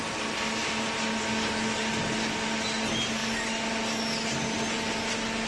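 Hydraulic baling press running: a steady machine hum from its motor and hydraulic pump, holding one low pitch over an even rushing noise.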